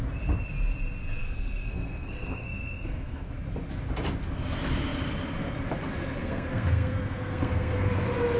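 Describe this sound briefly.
Moskva-2020 metro train pulling out of a station: the traction drive whines and the wheels rumble as it picks up speed.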